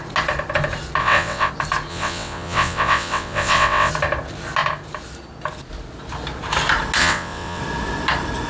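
Silicone spatula stirring blueberries and sugar in a ceramic saucepan: a quick run of scraping, gritty strokes. Near the end a gas stove's igniter clicks loudly, with a smaller click a second later, and the burner then burns with a low steady hiss.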